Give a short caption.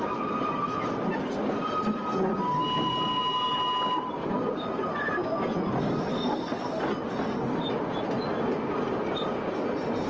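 Narrow-gauge railway carriage running along the track: a steady rumble and clatter of wheels on rail, with the wheel flanges squealing in thin, high, steady tones on the curve through the first part of the ride.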